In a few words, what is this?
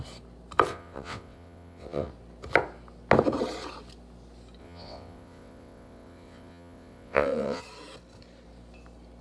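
knife chopping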